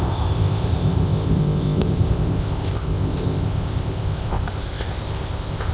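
Steady low electrical hum and hiss of the recording microphone, with a few faint keyboard key clicks near the end.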